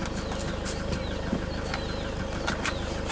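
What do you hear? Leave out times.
A vehicle engine idling steadily. Birds chirp short falling calls over it, and a few sharp clicks and knocks come from gear being handled in the van.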